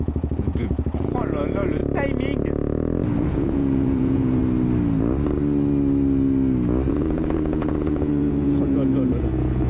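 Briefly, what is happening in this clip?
Single-cylinder engine of a KTM 125 Duke with an Akrapovič exhaust, accelerating and shifting up through the gears: the pitch climbs and drops back with each upshift.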